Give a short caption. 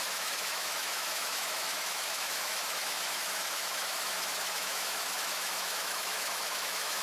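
Combine harvester's engine running steadily: a loud, even drone with a constant low hum.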